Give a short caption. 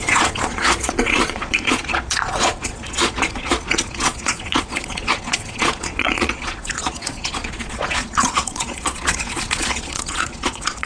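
Close-miked biting and chewing of crispy batter-fried king prawns: the coating crunches and crackles as it is chewed.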